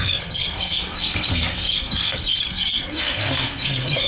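Small birds chirping rapidly and continuously in the background, with a couple of sharp metallic clicks from the drum-brake shoe, springs and hardware being handled and fitted, one just after the start and one near the end.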